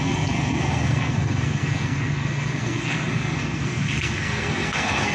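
Steady low motor rumble, with a few light knocks toward the end.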